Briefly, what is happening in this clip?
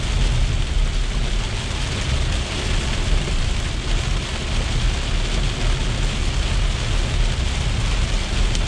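Heavy rain on a car's windshield and roof, heard from inside the moving car over a steady low rumble of tyres on the wet road.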